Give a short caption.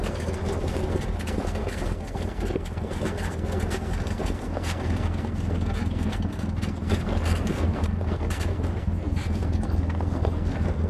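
Polaris RZR side-by-side UTV's engine running steadily with a low drone as it drives over a rocky trail, with clicks and rattles from the rough ground.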